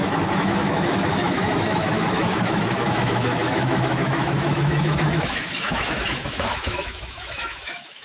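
Washing machine driven far over its rated voltage (550 V), its motor and drum running with a steady hum. About five and a half seconds in comes a crash as the machine breaks apart and its door flies off. The noise then dies away to nothing.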